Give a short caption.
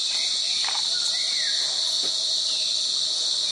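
Steady, high-pitched chorus of insects such as crickets, running unbroken, with a few faint clicks.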